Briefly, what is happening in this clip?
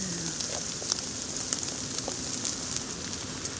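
Dry pine needles, twigs and forest duff crackling in scattered sharp clicks as a large porcini is pulled out of the ground by hand, over a steady hiss.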